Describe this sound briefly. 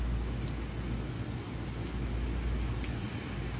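Steady rain falling on a wet street.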